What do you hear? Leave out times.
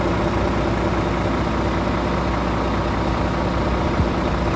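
Scania R450 truck's 13-litre inline-six diesel engine idling steadily.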